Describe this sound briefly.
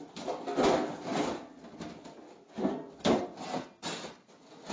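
Steel creeper parts being handled on a workbench: the sheet-metal bed and frame pieces clanking and scraping against each other.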